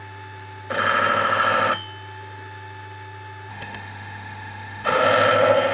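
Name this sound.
telephone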